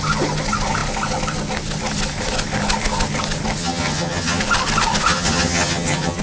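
A rag rubbed briskly back and forth over a lacquered guitar neck with polishing compound: a fast, dry rubbing with small squeaks as the cloth drags on the finish.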